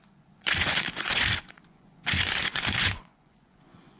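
MoYu RS3M 2020 magnetic 3x3 speedcube turned at high speed through an E-perm algorithm, over and over. A burst of rapid turning clicks ends just as the sound begins, then two more bursts of about a second each follow, about half a second apart. Each burst is one run of the algorithm.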